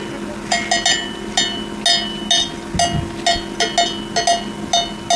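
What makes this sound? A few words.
sheep bell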